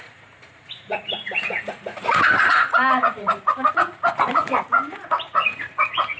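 Chicken squawking and clucking over and over, with a loud flurry of wing flapping about two seconds in.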